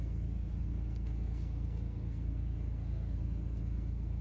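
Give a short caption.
Steady low rumble of a city bus, heard from inside the passenger cabin, with a few faint light ticks.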